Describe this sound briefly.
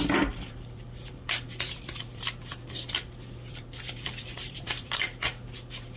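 Tarot cards being shuffled by hand.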